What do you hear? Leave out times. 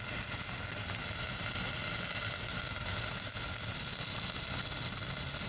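Chicken, potatoes and vegetables sizzling in their juices in a cast iron Dutch oven over campfire coals.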